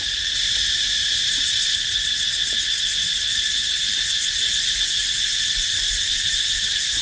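Steady chorus of insects chirring in woodland. A high, rapidly pulsing buzz grows a little louder from about one and a half seconds in.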